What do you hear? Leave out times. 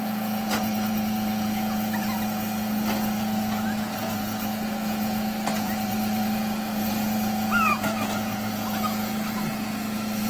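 JCB crawler excavator's diesel engine running steadily while the machine digs.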